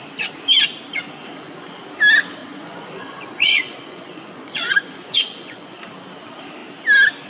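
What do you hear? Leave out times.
Baby macaque crying: short, high-pitched squeals that fall in pitch, coming in irregular bunches, over a steady high background hiss.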